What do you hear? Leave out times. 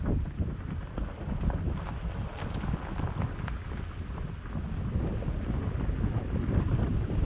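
Wind buffeting the microphone of a camera held out of a moving car's window, a heavy, gusting low rumble.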